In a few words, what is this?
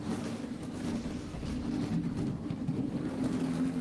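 motor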